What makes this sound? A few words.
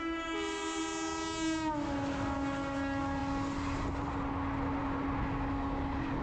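train horn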